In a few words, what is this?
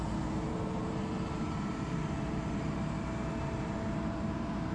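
skid steer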